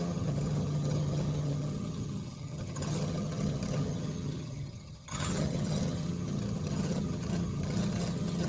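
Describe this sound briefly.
Honda Civic four-cylinder engine, with tire-sealant foam in its crankcase in place of oil, running only on ether sprayed into the intake. It runs steadily.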